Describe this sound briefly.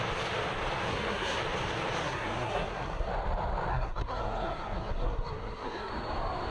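Boeing 737-800's CFM56-7B jet engines running at taxi power as the airliner taxis past close by: a steady, loud whine and rush.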